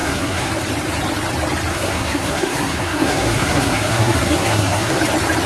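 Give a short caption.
Steady rush of flowing water with a low hum under it, and three faint short high ticks.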